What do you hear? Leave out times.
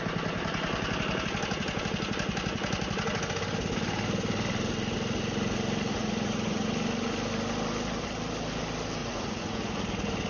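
A Tecumseh HS-50 single-cylinder four-stroke engine on a mini bike, running steadily.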